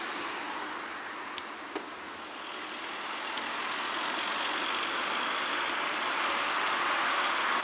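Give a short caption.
Road traffic noise.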